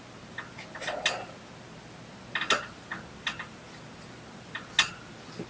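Irregular small clicks and ticks, in a few short clusters, from a small item being handled in the fingers.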